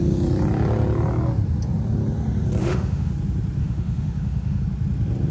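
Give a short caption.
Off-road quad and side-by-side engines running in a steady low rumble.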